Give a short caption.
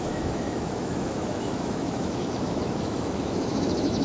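Outdoor ambience.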